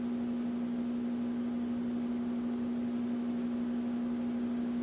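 A steady electrical-sounding hum on one constant tone with faint overtones, over a low hiss.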